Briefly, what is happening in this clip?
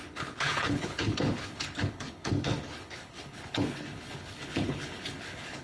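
Wide flat paintbrush scrubbing blue paint onto a stretched canvas: short brush strokes in quick, irregular succession.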